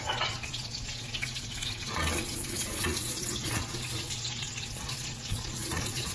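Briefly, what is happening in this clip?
Breaded chicken cutlets sizzling steadily as they shallow-fry in hot oil in a stainless steel skillet, over a low steady hum.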